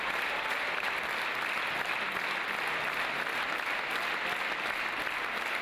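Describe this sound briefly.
Large audience applauding steadily, a dense unbroken clapping.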